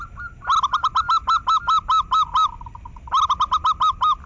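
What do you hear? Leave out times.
Zebra dove (perkutut) cooing.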